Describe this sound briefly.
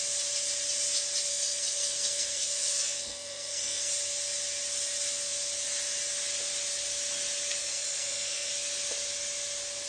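Air hissing out of the open valve of a vinyl inflatable swan as it deflates.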